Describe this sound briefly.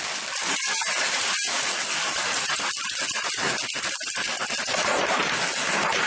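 Chopped garlic frying in olive oil in a nonstick frying pan, a steady sizzle, with metal tongs scraping and clicking against the pan. Later, tomato sauce sizzles in the pan as it is stirred with the tongs.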